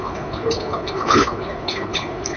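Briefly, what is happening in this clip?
Wet chewing and mouth smacks of someone eating a meal of rice, dal, prawns and fritters: many small clicks throughout.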